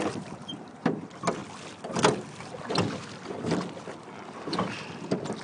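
Aluminum jon boat being rowed: the oars clunk in their oarlocks and against the metal hull in a string of sharp, irregular knocks, about one every half second to second. Wind buffets the microphone throughout.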